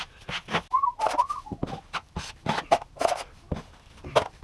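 Wide drywall knife scraping topping compound across a drywall patch in short, quick strokes, a few a second.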